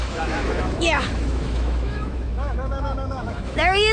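Steady low rumble of the boat's engine running, with water splashing in the first second as the harpooned swordfish thrashes at the surface beside the hull.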